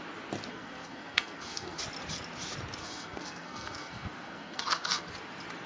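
Soft scraping and a few light clicks of kitchen utensils against a steel mixing bowl as ingredients are added and mixed: one sharp click about one and a half seconds in and a short run of clicks near the end.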